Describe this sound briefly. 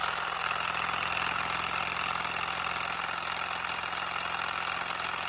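A handheld LEGO electric motor driving a two-cylinder LEGO vacuum engine through a gear, running steadily to work olive oil into the freshly lubricated cylinders.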